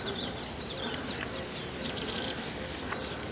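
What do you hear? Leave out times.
Insects chirping steadily.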